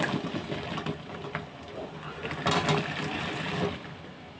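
Cooked ber (jujube) fruits tipped from a metal bowl into an aluminium wok of oil and spices, metal scraping and clattering on the rim as they slide in, with the loudest clatter about two and a half seconds in and a rustling shuffle of fruit and spoon until nearly the end.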